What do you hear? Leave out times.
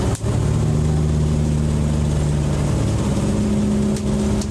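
Fishing boat's engine running with a steady low drone.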